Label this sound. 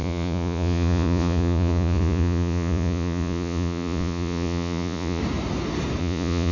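sea surf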